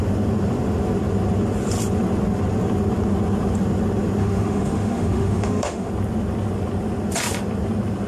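Steady low mechanical hum, with a brief rustle about one and a half seconds in as shredded cabbage is dropped onto the creamy soup in the pot. A sharp click comes about five and a half seconds in, and another short rustle follows a moment later.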